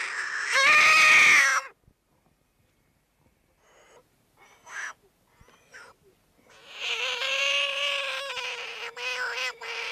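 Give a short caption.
Horned frog calling: three long, wavering cries.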